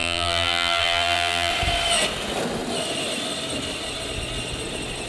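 Battery-powered ride-on toy Jeep driving over gravel: its electric motor whines steadily over the crunch of its plastic wheels on the stones.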